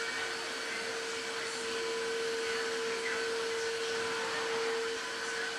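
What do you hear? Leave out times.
Tineco cordless wet-dry floor washer running as it mops a hard floor: a steady motor hum with a whine over the rush of its suction.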